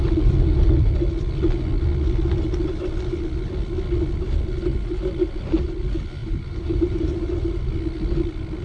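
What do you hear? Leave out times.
Cyclocross bike riding along a hard-packed forest trail: a steady tyre hum over a continuous low rumble from the bike running over the ground, with a few light knocks.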